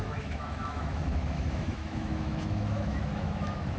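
A vehicle engine running with a steady low rumble, with faint voices in the background.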